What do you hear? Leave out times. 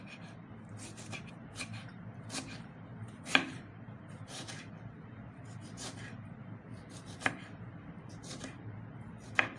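Kitchen knife slicing and dicing a tomato on a wooden cutting board.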